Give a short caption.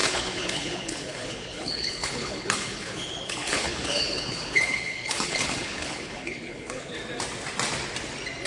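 Badminton rackets striking a shuttlecock in doubles rallies: sharp clicks at irregular intervals. Short high squeaks come from court shoes on the sports floor, under voices echoing in the hall.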